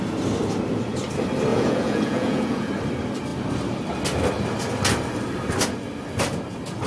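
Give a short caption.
Container freight wagons rolling past close by: a steady rumble of steel wheels on rail, broken by sharp clicks and knocks as the wheels cross rail joints.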